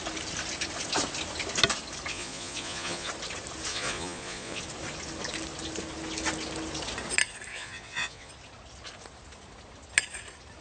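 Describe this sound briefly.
A wooden spoon stirring and scooping thick sauce in an enamel bowl, and the sauce spooned over fried fish pieces: wet, sticky sounds with many small clicks.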